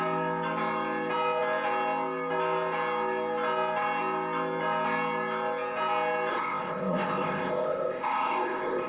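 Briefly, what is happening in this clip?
Several swinging bronze church bells ringing together in a full peal, their strokes overlapping continuously over a steady low hum.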